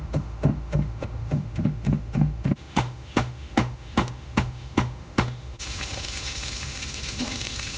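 A cleaver chopping on a wooden board, about three quick chops a second. Then seven louder, sharper knocks, about two and a half a second, as a glass bottle pounds snake on the wooden block. Then food sizzling steadily in hot oil in a wok.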